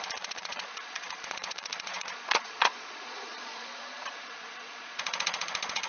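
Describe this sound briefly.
Small hammer rapidly tapping the ends of brass pins to peen them over in a wooden knife handle, the work resting on a piece of railroad rail used as an anvil.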